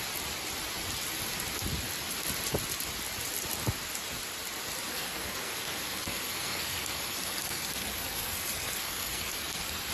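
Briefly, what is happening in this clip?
Torrential rain pouring down in a steady, dense hiss.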